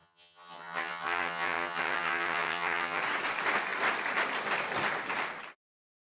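Audience applauding: a few first claps swell into full applause within about a second, and it cuts off abruptly near the end.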